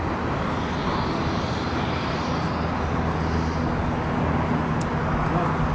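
Antonov An-70 in flight, its four propfan engines with counter-rotating propellers running: a steady rushing noise with a low, even hum that grows stronger about halfway through.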